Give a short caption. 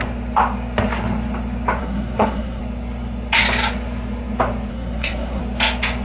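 Metal spoon clicking and scraping against a foil pie pan while sweet potato pie filling is spread into the crust.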